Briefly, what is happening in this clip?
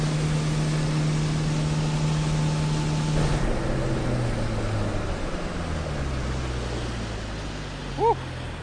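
Boat's outboard motor running at speed under a rush of wind and water.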